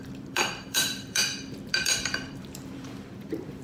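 A metal spoon clinking against a glass food container as it mashes drained canned tuna: about five sharp, ringing clinks in the first two and a half seconds, then only one faint tap.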